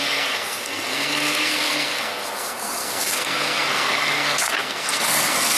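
A motor engine running, with a steady hiss and a low hum whose pitch rises and levels off about a second in and again around three and a half seconds in. A sharp click comes near the end.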